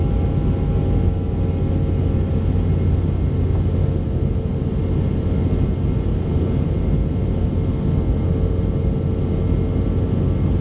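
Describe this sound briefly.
Cabin noise of a Boeing 717 climbing out after takeoff, heard inside the cabin: a steady, loud rumble from its two rear-mounted Rolls-Royce BR715 turbofans, with a few steady whining tones over it.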